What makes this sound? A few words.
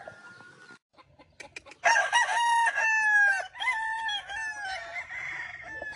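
rooster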